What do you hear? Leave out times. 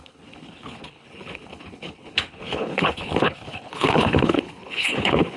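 Irregular rustling, crackling and clicks of toy packaging being handled and opened.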